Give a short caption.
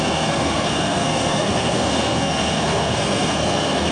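Four Kuznetsov NK-12MA turboprops of an Antonov An-22 Antei running steadily on the ground, with their contra-rotating propellers turning. They make a loud, even roar with a steady high whine on top.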